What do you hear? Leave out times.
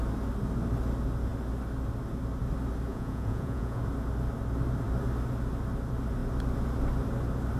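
Steady low rumble of a motor vehicle running: a low engine hum with road noise.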